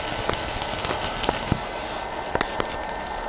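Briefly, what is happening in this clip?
High-voltage arc at the output of a flyback transformer driven by a ZVS driver. It hisses in stretches that come and go, with about ten sharp snaps spread through, over a faint steady whine.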